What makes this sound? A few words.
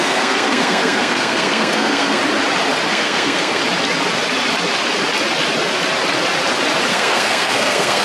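ambient noise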